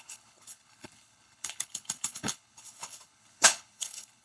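Flimsy paper plates being handled and set down, a run of light clicks and rustles with one sharper knock about three and a half seconds in.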